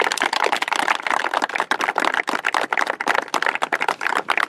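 A seated group of people applauding: many quick, overlapping hand claps that thin out near the end.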